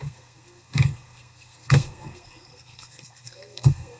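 Stylus on a pen tablet: three sharp taps, about a second in, about two seconds in and near the end, with faint scratching and ticking between.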